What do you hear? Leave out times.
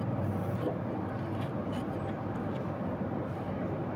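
Steady low background rumble.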